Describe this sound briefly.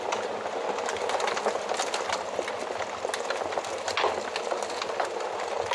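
Fire crackling steadily, a soft hiss studded with frequent sharp pops and snaps.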